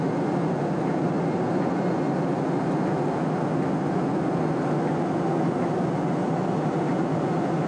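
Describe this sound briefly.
Steady roar of jet aircraft in flight, a loud, even rush that does not change.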